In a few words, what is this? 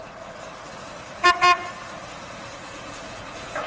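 car engine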